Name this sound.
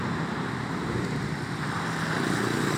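road traffic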